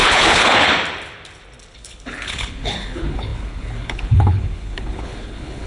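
.22 sport pistol shot on an indoor range, a sharp crack followed by about a second of overlapping shots and echo that fades out. Then quieter range noise with a few faint clicks and a short dull thump about four seconds in.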